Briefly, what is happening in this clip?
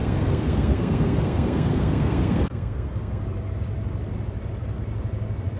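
Water rushing and churning as it pours through the upper gates into a river lock chamber, filling it fast to lift a boat; a loud steady rush.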